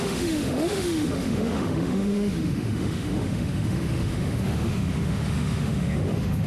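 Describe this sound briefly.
A crowd of motorcycle engines idling and being revved together, their pitches rising and falling over a steady rumble.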